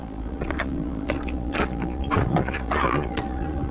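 Audi A1 hatchback tailgate being opened: a few sharp clicks and knocks, then the latch releasing and the lid lifting with a short rush of noise about three seconds in.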